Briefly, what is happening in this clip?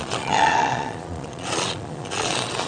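Rubber grout float scraping and pressing runny grout into the joints of brick-veneer pavers: faint, irregular scrapes and rubs.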